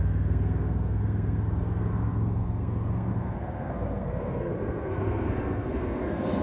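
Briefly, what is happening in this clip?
Embraer ERJ-145XR regional jet's two Rolls-Royce AE 3007 turbofans climbing out after takeoff.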